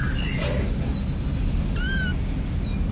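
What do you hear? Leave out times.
Kittens meowing.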